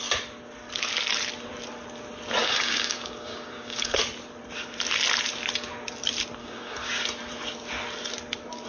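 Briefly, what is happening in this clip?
Raw diced pork being scooped by hand off a wooden chopping board into a stainless steel bowl. There are several short, soft scraping and rustling bursts and a few sharp knocks.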